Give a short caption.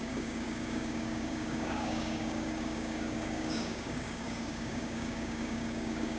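Low steady hum of a home oxygen concentrator.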